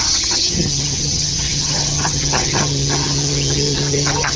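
Steady high-pitched drone of cicadas in the trees, with scattered footsteps on the dirt ground. A low steady hum comes in about a second in.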